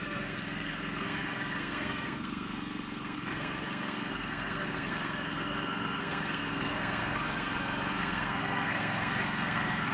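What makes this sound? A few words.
walking tractor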